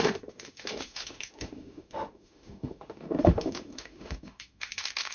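Cardboard and plastic toy packaging being handled. A perforated cardboard door is opened and a small mystery figure is pulled out. It makes irregular small scrapes, clicks and crinkles, with a louder scrape about three seconds in.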